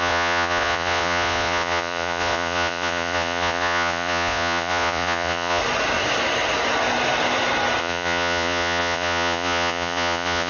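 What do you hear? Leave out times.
Handheld hair dryer running steadily, blowing air over a young rabbit's fur: an even rush of air with a faint steady whine on top.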